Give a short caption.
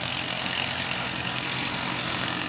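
Massey Ferguson 240 tractor's three-cylinder Perkins diesel running steadily under load, driving a wheat thresher through its PTO shaft, with the thresher's drum and fan adding a dense, even whirring.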